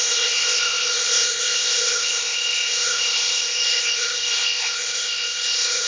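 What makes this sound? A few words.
rotary tool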